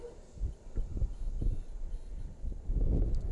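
Wind buffeting the microphone of a body-worn YI action camera in uneven gusts, a low rumble that is loudest about three seconds in.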